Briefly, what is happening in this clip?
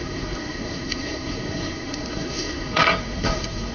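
Hands handling a small plastic bike light and a metal badge clip, giving faint plastic-and-metal clicks.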